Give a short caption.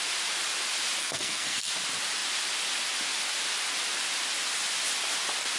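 Steady rushing hiss of a nearby mountain stream, broken about a dozen times by short, light knocks and clicks from a dead wooden branch being handled.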